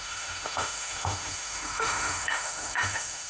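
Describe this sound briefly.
Wooden spoon scraping and tapping diced vegetables off a plate into a saucepan, with the oil of frying chicken and onion sizzling underneath.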